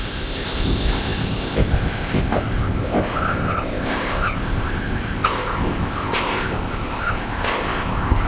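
Coffee Pot steam railcar (Steam Motor Coach No.1) rolling slowly past with its coach: steady running noise with irregular clanks from the wheels on the rail joints, and a few short squeaks from about three seconds in.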